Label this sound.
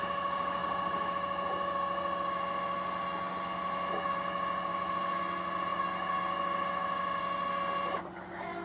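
tow truck winch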